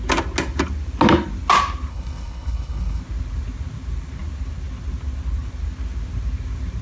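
A quick run of mechanical clicks and clunks from a Fisher Studio-Standard cassette deck as the cassette is seated and the piano-key transport buttons are pressed to start playback of a cassette with a freshly replaced pressure pad; the last clunk rings briefly. After that only a faint steady low hum.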